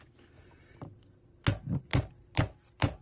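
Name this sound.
grommet setter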